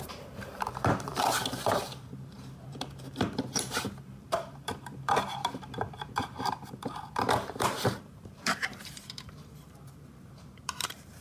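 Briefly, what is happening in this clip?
Handling noise from a small diecast model car and its surroundings: irregular light clicks, taps and short scrapes.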